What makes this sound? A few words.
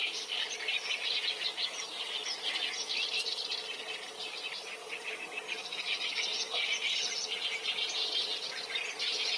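wildlife chorus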